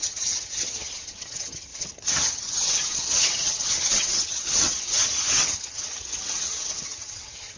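Plastic wrapping rustling and crinkling as a tripod stand is handled and pulled from its cardboard box, loudest in the middle and softer near the end.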